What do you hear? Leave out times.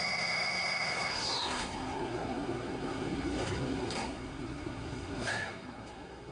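Drilling rig floor machinery during pipe tripping. A mechanical whine rises and holds steady.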